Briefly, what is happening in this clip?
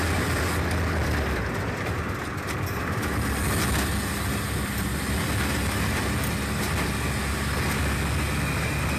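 Toyota 4K inline-four engine, running on a motorcycle carburetor, pulling the car along the road, with road and wind noise in the cabin.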